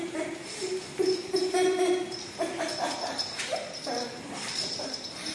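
A teething puppy whining in several short stretches, with a few shorter calls later, as it tugs at long hair in its teeth.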